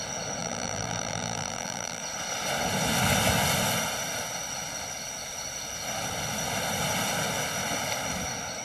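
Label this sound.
ocean waves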